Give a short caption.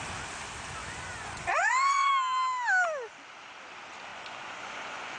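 Steady wash of small waves at the shoreline.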